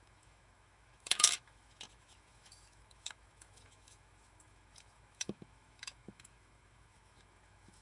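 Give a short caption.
Sprue cutter snipping plastic model-kit parts off their sprue: scattered sharp snaps.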